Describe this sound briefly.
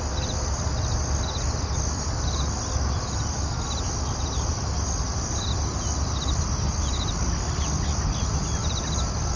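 Crickets chirping at dawn in a steady, faint, high chorus.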